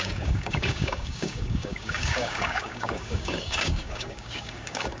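Water splashing beside a small boat as a hooked conger eel thrashes at the surface, with sharp knocks, the loudest about a second in and another near four seconds, over a steady low rumble.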